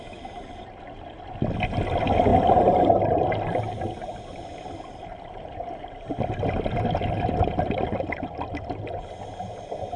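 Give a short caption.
Scuba diver breathing underwater through a regulator.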